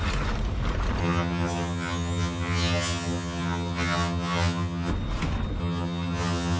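Steel firing shovel scraping on the tender's shovel plate and coal clattering as it is scooped and fired into a steam locomotive's firebox, in repeated irregular scrapes over the steady low rumble of the locomotive's cab under way.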